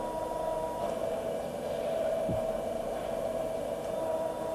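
Hydraulic training rig running with a steady mechanical hum. A higher whine cuts out about a second in, a short low knock comes near the middle, and the whine returns near the end: a hydraulic motor being stopped and restarted through a 4/3-way directional valve.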